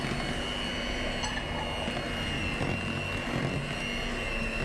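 Electric hand mixer running steadily with a constant high whine, its beaters whisking sponge cake batter in a bowl.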